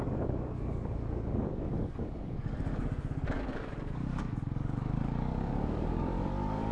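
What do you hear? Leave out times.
Bajaj Pulsar NS400Z's single-cylinder engine pulling as the bike gathers speed.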